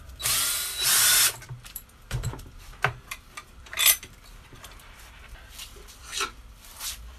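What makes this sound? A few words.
cordless drill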